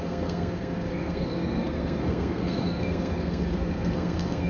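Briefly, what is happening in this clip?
Steady low hum under an even rushing noise inside a JR 103-series electric train car, slowly growing a little louder.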